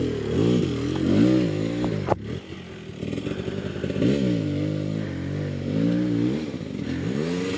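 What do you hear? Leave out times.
Sherco 300 SEF single-cylinder four-stroke dirt bike engine revving up and down at low speed as it crawls over rocks.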